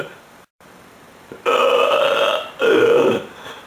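A person's voice making two loud, drawn-out sounds that are not words: the first, about a second long, comes near the middle, and a shorter second one follows just after.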